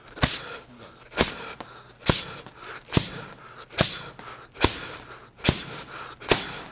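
Uppercuts smacking into leather focus mitts in a steady run of nine, a little under one a second, each with a sharp exhaled hiss from the boxer.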